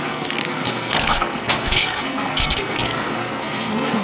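Small steel coil springs and clutch parts clinking as they are picked over by hand, a scatter of light metallic clicks through the middle.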